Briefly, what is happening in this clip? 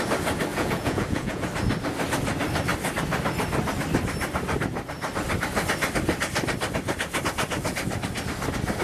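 A steam-hauled train running, heard from an open carriage window: rapid, steady exhaust beats from the steam locomotive mixed with the rumble and clatter of the carriage wheels on the rails.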